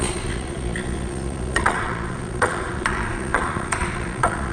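Table tennis rally: the ball clicks off the paddles and bounces on the STIGA table. After a couple of stray clicks, the rally gets going a little under two seconds in, with a sharp click about every second.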